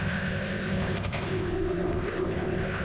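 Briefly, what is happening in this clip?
A racing kart's high-revving two-stroke engine under hard use through a lap, its whine climbing along the straights and falling as it slows for corners.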